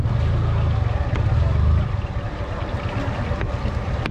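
Steady outdoor street noise with a low rumble that swells for the first couple of seconds, and a single sharp click of a knife on a plastic cutting board near the end as cucumber slicing begins.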